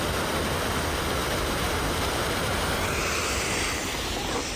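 Steady rush of Athabasca Falls, a large waterfall, heard as an even noise without pauses.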